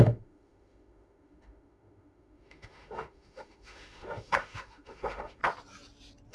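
Pages of a large hardcover book being handled: a single sharp thump just after the start, then from about two and a half seconds in paper rustling as a page is turned and a hand slides across the glossy page.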